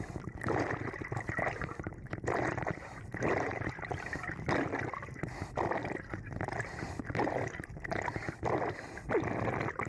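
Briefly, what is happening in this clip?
Gurgling of a scuba diver's exhaled bubbles heard underwater, in a run of irregular bursts.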